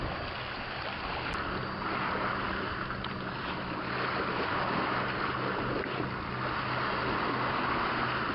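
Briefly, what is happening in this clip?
Waves washing against a rocky shoreline with wind on the microphone, the wash swelling and falling.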